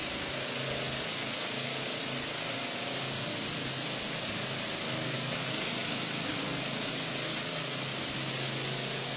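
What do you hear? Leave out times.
Small petrol engine of a power trowel running steadily, its rotating blades floating a fresh cement screed floor: an even machine hum under a steady hiss.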